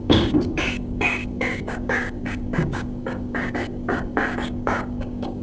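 Small kitchen knife cutting a tomato held in the hand, a run of short scratchy strokes about three a second, over a faint steady hum.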